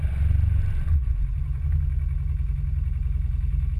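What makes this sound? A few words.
vehicle engine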